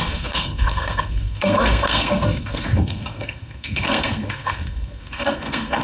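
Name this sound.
handling parts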